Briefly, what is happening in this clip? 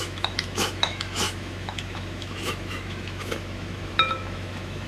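A spoon scrapes and clinks against a ceramic bowl as the last of a rice bowl is scooped up.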